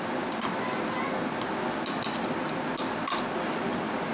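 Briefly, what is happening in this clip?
Steamed blue crab shells cracking and snapping as they are broken apart and eaten.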